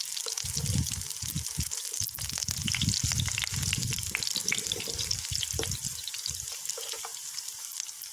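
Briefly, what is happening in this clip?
Potato chapli kababs shallow-frying in oil over low heat: a steady sizzle full of fine crackles.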